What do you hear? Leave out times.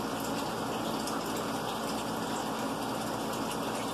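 Kitchen faucet running steadily into a sink.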